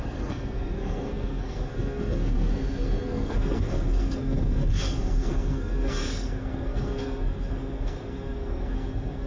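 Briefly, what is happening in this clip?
Electric train running on the track, with a steady low rumble of wheels on rail and a steady hum.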